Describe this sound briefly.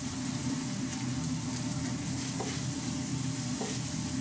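Chopped tantuni meat sizzling in oil on a large shallow steel griddle pan as it is stirred and scraped with a spatula, with a few sharp metal taps. A steady low hum runs underneath.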